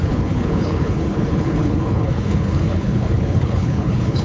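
Cabin noise of a high-speed catamaran ferry under way in rough seas: a loud, steady low drone from the engines and the hull running through the water, heard inside the passenger cabin.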